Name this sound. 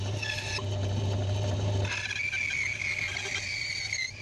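bandsaw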